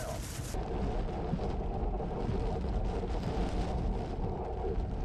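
Heavy rain and wind from a tornadic thunderstorm, with a deep steady rumble underneath. The high hiss drops away abruptly about a second in.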